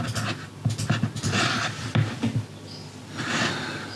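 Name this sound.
breathing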